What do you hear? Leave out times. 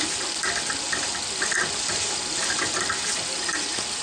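Hand tap cutting 1/4-20 threads into aluminum plate, turned in a knurled tap holder: faint, irregular ticks and creaks as the tap cuts and the chips break.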